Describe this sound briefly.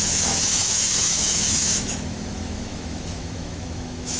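Water running hard from a faucet into a stainless steel sink, heard as a loud hiss.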